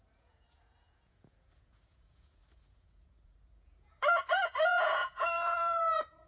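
Rooster crowing once, about four seconds in: a few short notes followed by a long held final note.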